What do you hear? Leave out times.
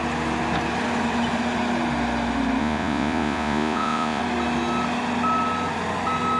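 John Deere compact track loader's diesel engine running under load, its pitch rising and falling as it works the bucket and drives. Its reverse alarm beeps steadily in four spells as it backs up.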